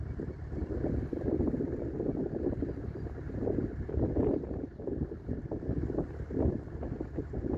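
Wind buffeting the microphone in irregular gusts, surging and dropping every second or so.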